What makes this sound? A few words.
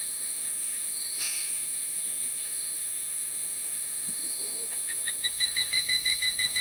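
frog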